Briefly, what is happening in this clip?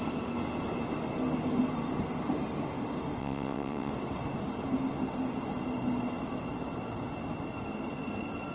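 Thameslink Class 700 Desiro City electric multiple units moving through the station.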